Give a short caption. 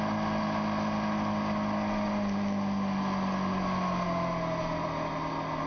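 Triumph Street Triple's three-cylinder engine heard from on the bike: steady revs at cruise.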